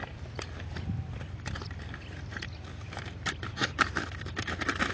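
A hand stirring a heap of wheat seed, the grains rustling in quick small crackles that grow denser and louder from about three seconds in, as treatment powder is worked into the seed.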